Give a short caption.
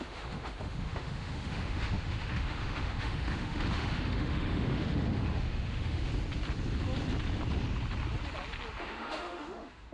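Mountain bike rolling down a trail covered in dry leaves, with scattered rattles and clicks.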